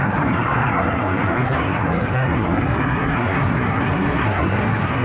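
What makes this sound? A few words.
jet engine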